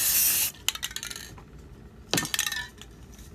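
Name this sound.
spray paint can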